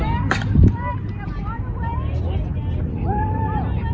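A softball bat striking a pitched ball once, a sharp crack about half a second in, with distant voices calling around the field.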